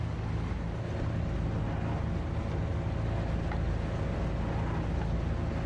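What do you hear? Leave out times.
Heavy rain and wind on a boat at sea in a storm: a steady rushing noise with a low, steady hum underneath.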